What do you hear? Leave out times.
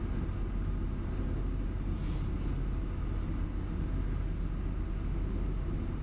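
Motorboat engine running steadily, a deep, even rumble heard inside the wheelhouse as the boat pushes through rough storm waves.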